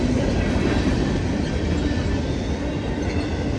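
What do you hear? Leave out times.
Union Pacific freight train's cars rolling fast through a grade crossing.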